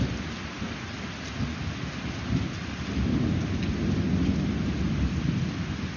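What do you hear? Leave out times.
Steady rain falling on trees and a patio.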